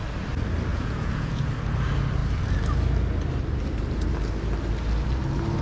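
City street traffic: a motor vehicle's engine running close by over a steady low rumble of traffic.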